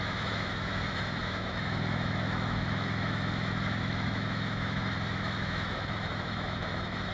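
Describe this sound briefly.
Harley-Davidson V-twin motorcycle engine running at highway cruising speed, heard from the rider's bike.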